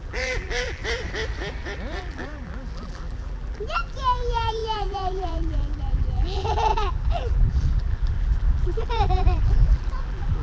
Chinese girl enjoying bird sounds
Small Chinese girl enjoying the sounds of coots and ducks at the Hofvijfer. Binaural recording.
The Hague, The Netherlands